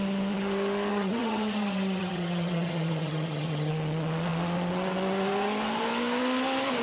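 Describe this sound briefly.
In-car sound of the Toyota TS040 Hybrid LMP1 racing prototype's V8 engine at racing speed, with wind noise.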